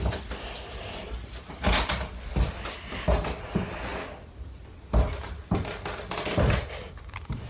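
Footsteps climbing stairs: a string of irregular dull thuds, roughly half a second to a second and a half apart.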